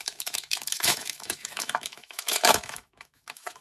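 Foil wrapper of a Pokémon Shining Fates booster pack being torn open and crinkled in hand: a run of crackling rustles, loudest about a second in and again near three seconds, that stops about three seconds in.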